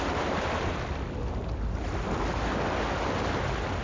Yu’ao, Wanli Dist., New Taipei City - Sound of the waves
Small beach, Sound of the waves, Rode NT4+Zoom H4n
New Taipei City, Taiwan, 25 June 2012